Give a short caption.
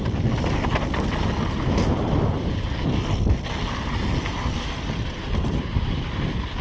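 Wind buffeting the microphone on a mountain bike riding fast down dirt singletrack, mixed with the tyres rolling over the dirt and knocks from bumps in the trail.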